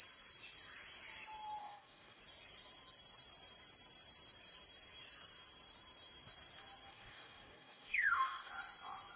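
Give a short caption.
Outdoor ambience.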